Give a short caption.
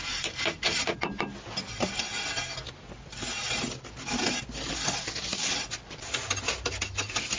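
Metal hand tool scraping and chipping at a packed clay-earth wall.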